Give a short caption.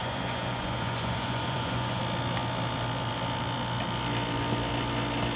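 Dometic rooftop RV air conditioner running, with a steady compressor and fan hum under a buzzing, rattling racket from the compressor's copper refrigerant lines vibrating against the unit.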